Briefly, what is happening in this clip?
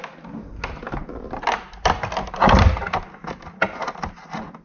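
Hands fitting the round LED plate of an emergency bulkhead light into its plastic base: a run of clicks, knocks and scrapes.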